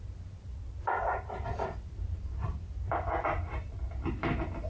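Wooden ball-topped pins being pushed into holes in a wooden base board: several wooden knocks and scrapes, the loudest about a second in.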